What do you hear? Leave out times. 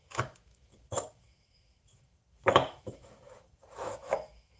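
Wood chisel paring and chopping a small tenon: irregular short cuts and scrapes in the wood with quiet pauses between them, a few louder sharp strokes among them.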